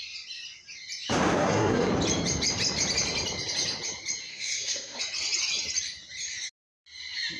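A flock of African lovebirds chattering with dense, shrill chirps. About a second in comes a sudden loud rush of wing flapping as birds take flight, fading over about a second, and the chirping breaks off briefly near the end.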